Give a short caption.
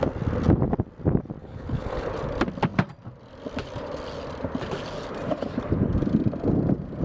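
BMX bike tyres rolling on rough concrete, with sharp clacks and knocks as the bike hops and lands.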